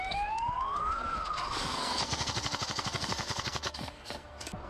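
A siren rises steadily in pitch for about a second, then slowly falls. About two seconds in, an airsoft gun cuts in with a rapid full-auto burst lasting about two seconds.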